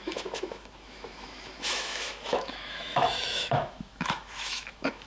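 Hands handling card packaging: a series of light taps and knocks, with a brief sliding rustle about two seconds in.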